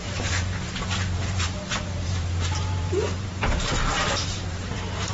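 Scattered knocks and clicks of objects being handled and moved, with a louder clatter about three and a half seconds in, over a steady low hum.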